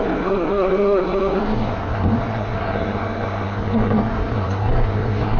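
Steady low mechanical hum with a few soft handling knocks about one and a half and three and a half seconds in.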